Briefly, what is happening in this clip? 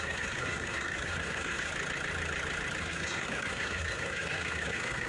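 A band sawmill's engine running steadily at idle between cuts, with a few faint knocks.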